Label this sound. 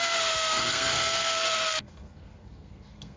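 power drill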